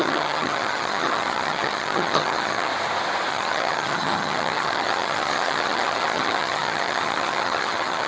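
Steady hiss, with a few faint clicks as wires and a plastic control-panel cover are handled, once near the start and again about two seconds in.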